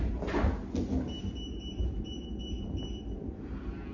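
Rustling of packing wrap and cardboard as a sofa cushion is pulled out of its shipping box, with a steady high tone coming in about a second in and lasting about two seconds, broken once.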